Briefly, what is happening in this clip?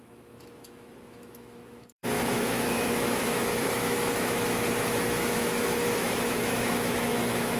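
Steady hum of machinery in a ship's refrigeration plant room.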